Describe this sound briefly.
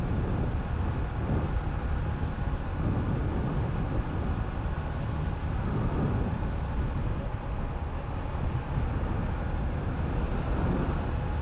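Suzuki GR150's single-cylinder four-stroke engine running steadily at highway cruising speed, with wind rushing over the microphone.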